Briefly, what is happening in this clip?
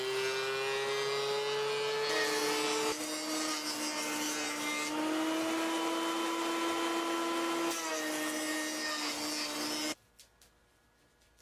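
Benchtop thickness planer and jointer motors running while they plane eastern red cedar boards, with a steady whine that shifts in pitch as the load changes.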